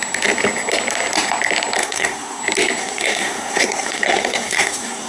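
A toothpick prying at the plastic seam around a button on an LG Magic Motion TV remote: faint, irregular small plastic clicks and scratches that stop about four and a half seconds in.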